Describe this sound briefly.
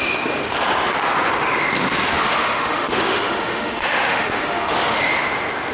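Badminton rally.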